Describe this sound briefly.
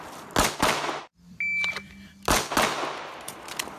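Handgun shots fired in quick strings of several rounds.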